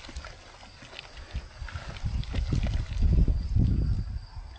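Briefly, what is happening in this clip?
A wooden stick stirring rabbit and chicken manure in a bucket of water, with scattered scrapes and sloshes.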